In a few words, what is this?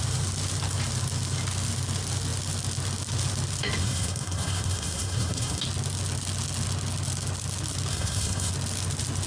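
grilling food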